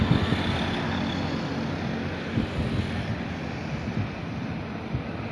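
Distant jet airliner engines at an airport runway, a steady rumble that slowly eases off.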